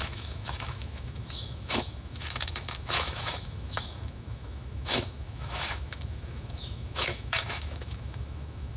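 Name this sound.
slime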